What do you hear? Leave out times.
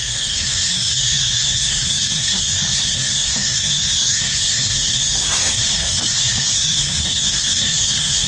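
Steady, high-pitched chorus of insects in the forest, with a low rumble underneath and a few faint ticks.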